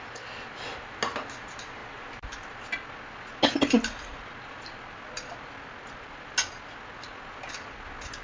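Steel spoon clinking and scraping against stainless-steel pots and containers as soup is spooned over rice, with scattered sharp clinks and the loudest cluster about four seconds in.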